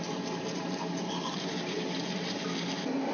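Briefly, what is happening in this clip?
Water running steadily with a hum.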